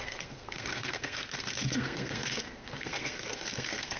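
Clear plastic pocket sleeve crinkling as fingers press and pick at its card pockets: faint, irregular crackles throughout.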